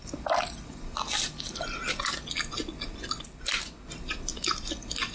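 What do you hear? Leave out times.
Close-miked chewing of a soft pink-iced sprinkle doughnut.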